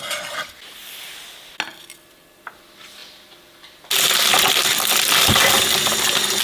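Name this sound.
knife chopping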